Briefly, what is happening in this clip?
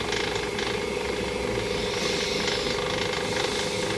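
Small electric motor of a display turntable running: a steady hum with a constant whine.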